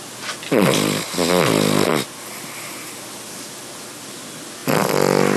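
Cavalier King Charles Spaniel snoring in its sleep: one snore about half a second in, and another starting near the end.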